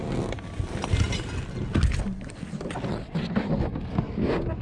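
Plastic garbage bags rustling and crinkling while bags and boxes of food are shifted around inside a dumpster, with irregular knocks and clatter, the loudest a little after one and a half seconds in.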